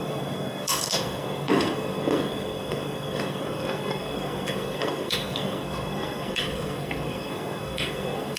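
Close-up crunching of a crisp green Keo mango slice: a loud bite about a second in, then scattered crisp chewing crunches.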